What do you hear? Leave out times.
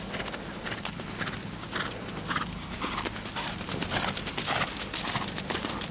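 Horse cantering on a sand arena.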